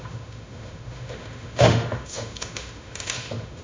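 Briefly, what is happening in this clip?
Insulating tape being unwrapped and the wires of a car stereo's wiring harness pulled out of their plug by hand: scattered soft rustles and small crackles at irregular intervals.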